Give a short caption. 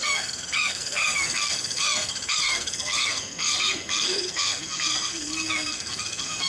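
Turquoise-fronted parrots chattering in two long bursts of fast, overlapping chirps and squawks.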